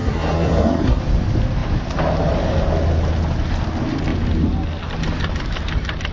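Doppelmayr detachable quad chairlift heard from a riding chair as it leaves the terminal and runs out along the haul rope: a steady low rumble and hum with a rushing, crackling noise over it. A run of short clicks comes in the second half.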